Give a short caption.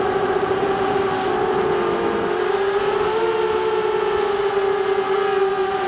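KingKong 260 FPV quadcopter's brushless motors and propellers whining steadily in flight.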